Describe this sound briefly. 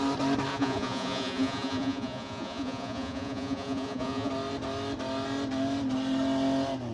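Toyota Land Cruiser pickup's engine held at steady high revs while its rear tyres spin in a smoky burnout donut.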